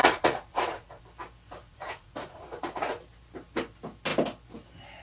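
Light clicks, taps and rustles of hands rummaging in a small clear plastic parts case, picking out a spare O-ring. The clicks come in scattered clusters with short quiet gaps.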